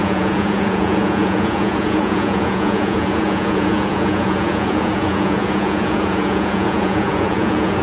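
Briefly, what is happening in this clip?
Gravity-feed paint spray gun hissing as compressed air atomises paint.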